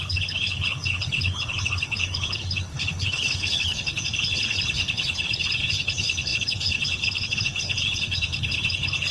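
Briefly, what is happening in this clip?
A small-bird lure-call recording playing from an MP3 player: dense, continuous chirping and twittering of many small birds, over a low steady hum.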